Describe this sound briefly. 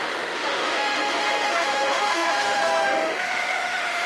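Freight train cars rolling past at speed close by: a steady rush of steel wheels on rail with clickety-clack.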